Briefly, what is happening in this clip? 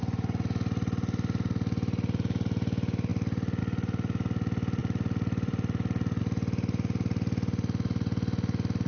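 Portable engine-driven water pump running at a steady speed, its small engine chugging evenly while it pumps water through a lay-flat hose to flood a rice paddy.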